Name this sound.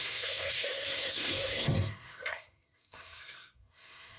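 water tap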